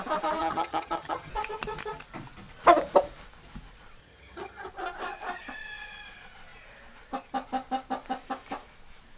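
Chickens clucking in a coop, a mix of short calls with a longer drawn-out call around the middle and a quick run of clucks near the end.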